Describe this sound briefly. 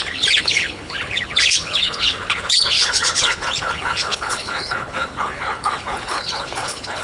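Pigeons flapping their wings in repeated short bursts, with bird chirps among them.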